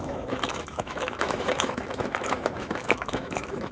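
Close-up eating sounds: a paper food wrapper crinkling and crunchy food being chewed, a steady stream of small crackles and clicks.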